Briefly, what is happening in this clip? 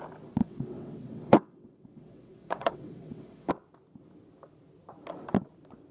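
Paintball markers firing single shots: about eight sharp pops spread irregularly, some in quick pairs.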